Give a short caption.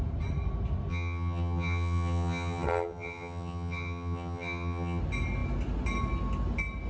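Amtrak California passenger train of bilevel cars rolling past a station platform, a steady low rumble of wheels on rail.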